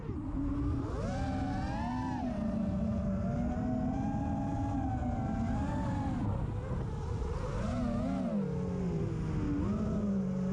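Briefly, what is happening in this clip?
Brushless motors and propellers of an Armattan Rooster FPV freestyle quadcopter whining in flight, picked up by its onboard camera. The pitch rises and falls as the throttle changes through rolls and flips.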